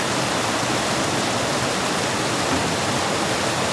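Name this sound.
rain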